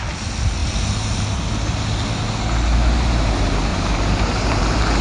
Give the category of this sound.
Soundscapes > Urban